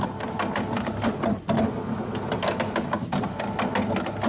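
HP Deskjet F-series inkjet printer running a test print: its pick-up roller pulling a sheet from the front tray and the feed and carriage mechanism working, with quick, irregular clicks over a steady hum. The roller's worn rubber has been built up with tape underneath it, and the printer now feeds the paper.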